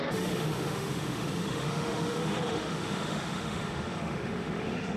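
Jet airliner flying low overhead: a loud, steady engine noise with a faint held whine in it.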